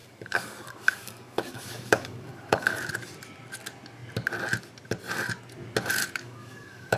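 Tape runner laying adhesive onto small pieces of cardstock in a series of short zipping strokes. Sharp clicks and taps come from the runner and paper against the table.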